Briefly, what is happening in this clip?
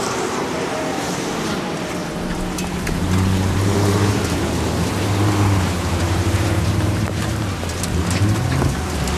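Racing car engines running at low speed on a wet track, over a steady wash of rain and spray.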